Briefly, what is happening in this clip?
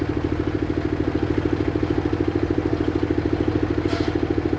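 Engine-driven circular saw of a truck-mounted mobile sawmill running steadily.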